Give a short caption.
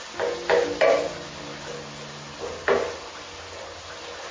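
Sliced onions sizzling in melted butter in a nonstick electric skillet, stirred with a wooden spatula.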